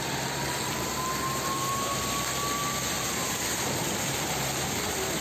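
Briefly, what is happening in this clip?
A vehicle pushing through deep floodwater: a steady rush and splash of water breaking against it, with a low engine hum underneath. A faint high whine slowly rises and falls in pitch.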